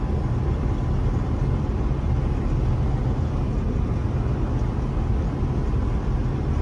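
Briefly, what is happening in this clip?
John Deere 6600 combine running under load while harvesting soybeans, heard from inside the cab: a steady engine and threshing drone.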